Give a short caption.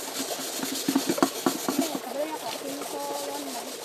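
Metal cooking pots being scrubbed and rinsed by hand in a shallow river: many small clinks and scraping knocks over running, splashing water, with brief voices now and then.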